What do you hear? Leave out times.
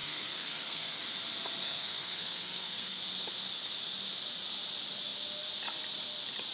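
Steady, high-pitched insect drone, like a summer insect chorus.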